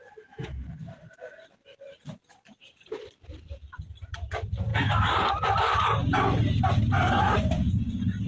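Domestic chickens clucking, with a rooster crowing loudly in the second half, over a low steady hum.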